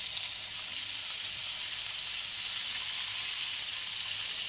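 Melted butter sizzling steadily in a grill pan as marinated paneer tikka skewers fry in it.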